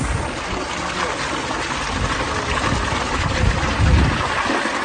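Water pouring steadily from a swimming pool's water feature, a continuous rushing cascade, with a few low thumps, the strongest about four seconds in.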